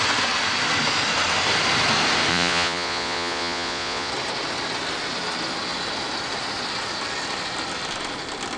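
Model OO gauge Lima diesel locomotives running on the layout track: a steady whirring hiss of the electric motor and wheels on the rails. It drops abruptly to a quieter level about two and a half seconds in, then fades out near the end as the locomotive slows and stops.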